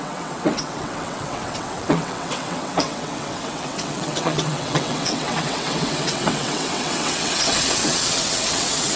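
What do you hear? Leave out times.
GWR 2-6-2 tank steam locomotive and its coaches moving slowly past at close range, with irregular clicks and knocks of wheels over rail joints.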